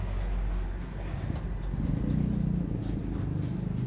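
A low, steady motor drone that swells a little about halfway through.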